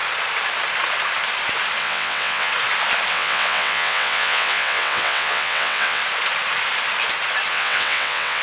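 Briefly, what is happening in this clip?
Heavy rain falling steadily, a continuous even hiss with a few sharper drips or taps standing out now and then.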